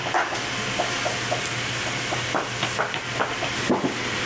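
Irregular sharp clicks and taps of a metal hand tool working the tacks in a leather boot upper, the loudest near the start and about three and a half seconds in, over a steady low hum.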